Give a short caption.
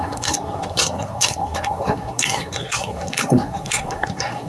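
Close-miked chewing of hand-eaten rice and mashed potato, with frequent irregular sharp wet mouth clicks and smacks. A steady hum runs underneath throughout.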